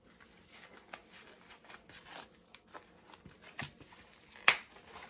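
Rustling and handling of a black leather bag strap as its white protective wrapping is pulled off, with several sharp clicks, the loudest about three-quarters of the way through.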